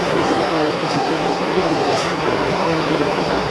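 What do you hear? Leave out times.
Waste segregation machine running.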